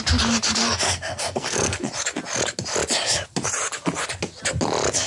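Handling noise from a handheld phone moved about close to the microphone: irregular rustling, rubbing and clicks.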